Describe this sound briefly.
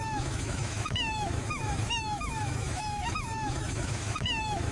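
Black swans calling.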